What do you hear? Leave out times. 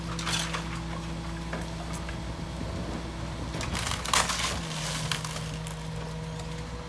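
Rear-loader garbage truck running steadily while broken wooden debris is thrown into its hopper, giving a series of knocks, crashes and splintering cracks.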